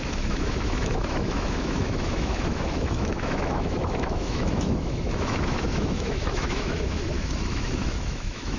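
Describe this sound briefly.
Wind rushing over the microphone and mountain bike tyres rolling over a dirt trail strewn with leaves, a steady noisy rumble with a few short knocks from the bike over bumps.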